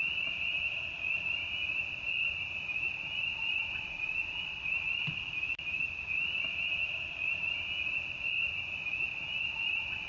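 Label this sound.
cricket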